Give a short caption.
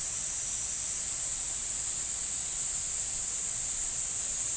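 A steady, high-pitched chorus of summer insects that never lets up, over a faint, even rush of flowing water.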